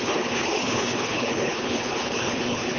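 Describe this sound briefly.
A 3-in-1 electric rice mill with hammer mill and blower running steadily: an even rush of motor and blower noise over a steady low hum.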